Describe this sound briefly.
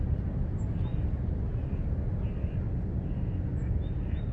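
Outdoor ambience.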